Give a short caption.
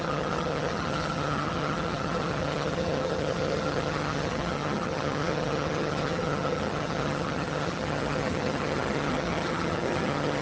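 Arleigh Burke-class destroyer passing close by, its machinery giving a steady drone with two steady whining tones over it.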